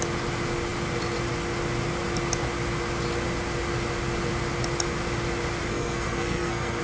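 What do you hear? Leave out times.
Steady hum of a computer fan.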